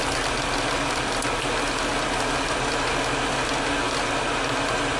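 Exhaust fan running with a steady whirring hum, with a few faint ticks over it.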